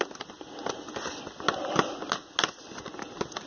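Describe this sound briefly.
Plastic hinge cover of a Dell Latitude D630 laptop being pressed down along its length, its clips snapping into place. A series of irregular sharp snaps, about five of them loud.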